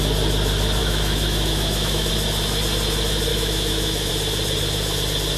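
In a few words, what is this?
engine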